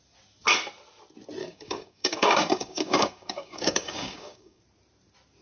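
Plates and bowls clinking and clattering against each other as they are handled and taken out of a bag. There is one sharp clatter about half a second in, then a run of knocks and clinks from about one and a half to four seconds in.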